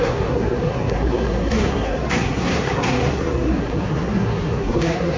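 Indoor eatery room noise: a steady low hum with a thin held tone, broken by a few light knocks and clatters, around two and three seconds in and again about five seconds in.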